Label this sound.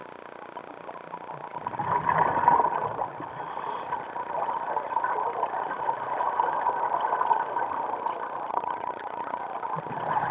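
scuba bubbles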